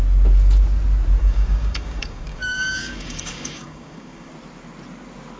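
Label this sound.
clothes hangers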